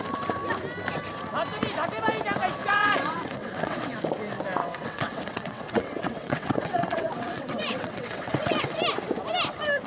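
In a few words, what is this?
soccer game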